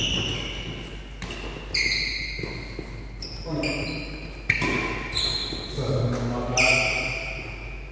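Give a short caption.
Badminton rally: sharp hits of rackets striking a shuttlecock, with shoes squeaking on the wooden sports-hall floor, all echoing in the large hall. The hits come irregularly, with two quieter spells between rallies.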